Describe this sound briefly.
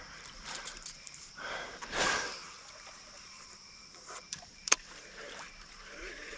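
Water lapping gently against a fishing boat's hull.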